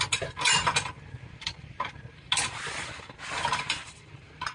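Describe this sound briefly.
Small metal clicks and taps of needle-nose pliers and wire terminals against the sheet-metal aquastat relay housing as the wires are fitted back over its terminal screws. The taps come irregularly.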